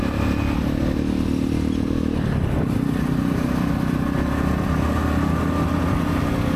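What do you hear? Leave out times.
Yamaha XSR155's single-cylinder engine through its stock exhaust while riding, its note rising as it accelerates and dropping back several times.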